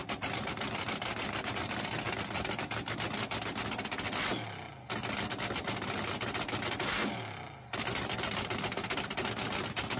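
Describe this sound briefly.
Supercharged V8 of a vintage front-engine dragster running at idle with a loud, rough, crackling cackle, broken by four brief drops in level.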